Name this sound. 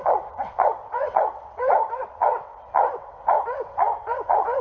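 dog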